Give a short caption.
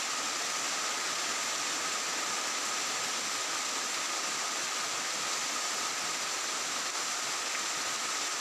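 Heavy rain falling steadily on tiled roofs: a dense, even hiss that does not let up.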